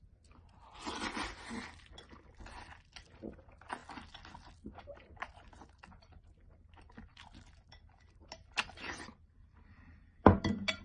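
Close-up eating sounds of a person eating noodles: irregular bursts of slurping and wet chewing, with a few sharp clicks, the loudest about ten and a half seconds in.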